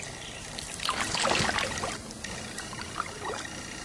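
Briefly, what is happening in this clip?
Kayak paddle strokes in lake water.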